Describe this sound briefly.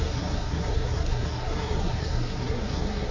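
MTR M-Train electric multiple unit pulling away from the platform: its traction motors give a steady whining tone, the 'ghost call' motor sound, over the low rumble of the car.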